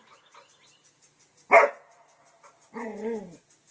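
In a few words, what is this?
dog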